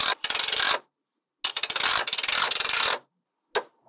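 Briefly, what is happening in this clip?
Small magnetic balls clicking against each other as rows of them are laid and snapped onto a magnet-ball model.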